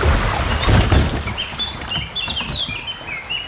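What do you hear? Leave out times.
Bicycle and trailer wheels splashing through a shallow stream.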